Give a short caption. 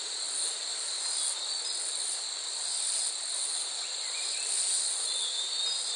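Forest sounds in three hard-cut segments.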